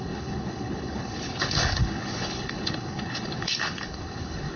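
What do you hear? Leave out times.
Small open wood fire burning under a stone cooking slab.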